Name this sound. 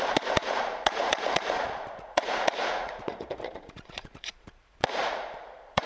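pistol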